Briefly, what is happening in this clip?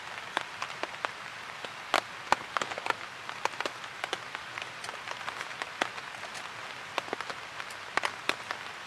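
Steady patter of rain or drips from the trees, with scattered sharp ticks at irregular intervals.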